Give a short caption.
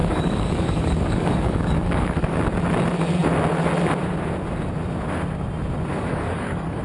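Tricopter's electric motors and propellers buzzing steadily, picked up by the onboard camera.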